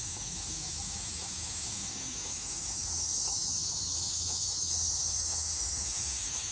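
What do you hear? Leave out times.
Airless paint sprayer's gun hissing steadily as it sprays paint, with a low hum beneath.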